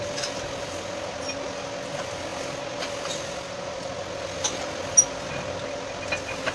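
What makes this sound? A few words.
chain hoist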